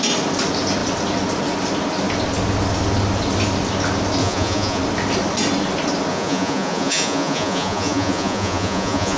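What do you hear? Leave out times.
Patties frying in oil in frying pans with a steady sizzle over a low hum, broken by scattered clinks and knocks of utensils against pans and plates.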